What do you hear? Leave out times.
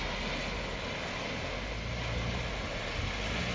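A four-wheel-drive SUV's engine running as it drives through a shallow creek crossing, with water splashing and rushing around its wheels. The sound grows steadily louder as the vehicle comes closer.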